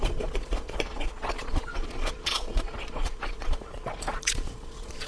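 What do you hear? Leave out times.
Close-miked eating on a clip-on microphone: biting and chewing soft rolled flatbreads filled with shredded vegetables. It is an irregular stream of wet mouth clicks and small crunches, over a faint steady hum.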